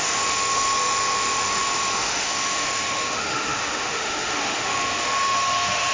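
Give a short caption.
Handheld hair dryer running steadily while drying a freshly bathed dog: an even rush of air with a steady whine.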